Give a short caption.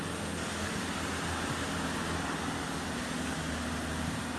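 A low, steady engine hum that holds an even pitch throughout.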